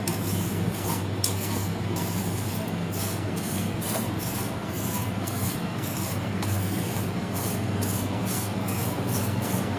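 Vermicelli roasting in hot ghee in a pan: a steady sizzle with a low hum beneath it.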